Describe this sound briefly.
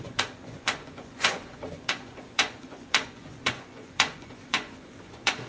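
Hand screwdriver turning a screw into a pre-drilled hole in fiberboard.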